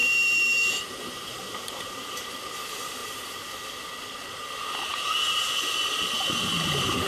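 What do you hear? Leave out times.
Scuba breathing heard underwater.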